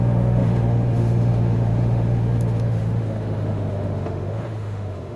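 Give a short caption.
Honda Gold Wing's flat-six engine running at low, steady revs as the motorcycle climbs a narrow lane.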